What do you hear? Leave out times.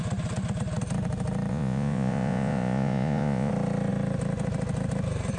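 Heavily modified 212 cc clone single-cylinder go-kart engine (bored block, decked, ported and polished head) running, first at a steady idle.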